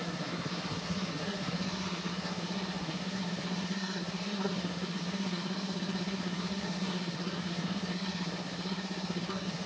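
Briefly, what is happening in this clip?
A yacht's inboard engine heard inside the cabin, running at a steady pitch, with water rushing along the hull.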